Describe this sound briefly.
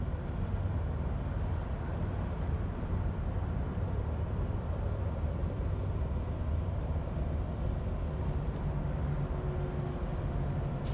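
Steady low rumble of vehicle engines, unbroken throughout.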